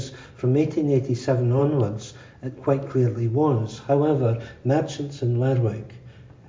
Shetland Museum & Archives, Hay's Dock, Shetland Islands, UK - Excerpt of interview with Brian Smith, talking about Truck
This is an excerpt of a discussion between myself and Brian Smith in the Shetland Museum, about the horrendous Truck system. The Truck system was in operation in Shetland between the 1840s and the 1940s, and was an exploitative relationship between merchants and knitters, whereby knitters were paid in useless goods like sweets and tea for their amazing handiwork. These women were then forced to barter these useless goods with farmers and other merchants for stuff they could actually eat, like bread and potatoes. Brian Smith is the archivist at the Shetland Museum and Archives and is very knowledgeable about Truck. Here he talks about how the Truck system operated even after it was officially made illegal.
3 August 2013, 16:30